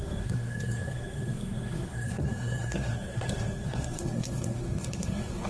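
A few sharp clicks and knocks from magnets being handled against a tape-wrapped toroid transformer, the sharpest about two and a half seconds in. Under them runs a faint steady high-pitched tone with a low hum.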